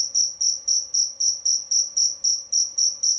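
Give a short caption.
A male jerabang field cricket chirping loud and clear, stridulating with raised forewings in a steady, even rhythm of high chirps.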